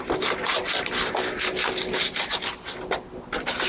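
Thin cardboard being rolled and handled into a funnel, giving a run of irregular rustling, scraping scuffs.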